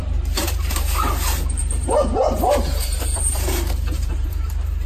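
A dog barking, three quick barks about two seconds in, over a steady low hum.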